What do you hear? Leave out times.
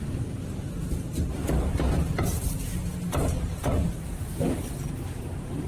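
Steady low rumble of road traffic.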